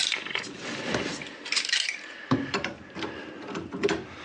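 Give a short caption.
Pliers grating and clicking on a central heating pump valve's metal nut as the valve is worked loose and unscrewed: metal scraping on metal with many sharp clicks.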